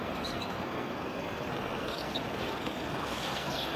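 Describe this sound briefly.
Steady street traffic noise, with a few faint, short, high chirps over it.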